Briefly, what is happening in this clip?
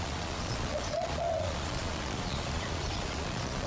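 Birds calling in a garden.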